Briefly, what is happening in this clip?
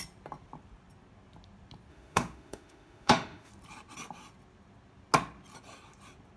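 Cleaver chopping pork tails into chunks on a wooden chopping block. It opens with a quick run of light taps.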